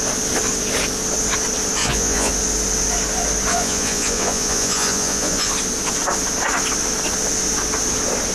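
Eating sounds at a table: spoon clicks against a small bowl and mouth sounds, the sharpest click about two seconds in. Underneath runs a steady high-pitched drone of insects.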